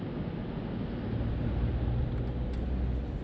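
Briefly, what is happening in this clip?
Steady low rumble of road traffic on the bridge overhead.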